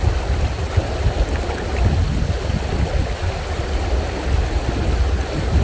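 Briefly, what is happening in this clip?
Stream water flowing: a steady, even rushing over a low rumble.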